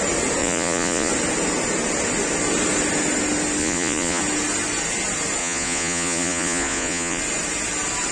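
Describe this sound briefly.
Steady machinery noise from a large CNC hydraulic press brake, with its hydraulics running as it bends heavy steel plate, and no distinct knocks or clangs.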